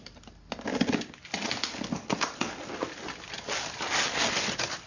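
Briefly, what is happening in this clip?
Cardboard parcel being handled and its packing tape cut and torn open, with scattered scrapes, taps and rips.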